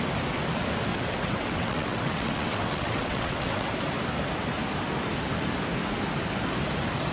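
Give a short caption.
Mountain stream rushing over rocks and small cascades, a steady rush of water.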